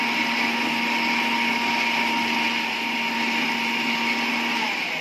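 Preethi Steele mixer grinder running at full speed, grinding tomatoes and chilies in its stainless steel jar with a steady whine. About four and a half seconds in it is switched off and the whine starts to fall as the motor slows, then the sound cuts off abruptly.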